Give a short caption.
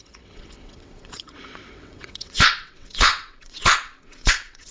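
A big wad of bubble gum chewed close to the microphone.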